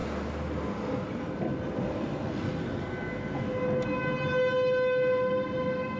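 Fulton T-128 outdoor warning siren sounding a steady tone for a tornado warning, growing louder about four seconds in. It is heard from inside a car.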